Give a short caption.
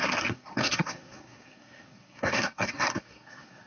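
Hands rustling dry straw nesting and handling hen's eggs, setting them into a paper-pulp egg tray, in a few short bursts with quiet gaps between.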